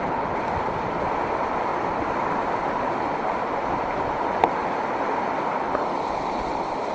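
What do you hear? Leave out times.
Fast river water rushing steadily.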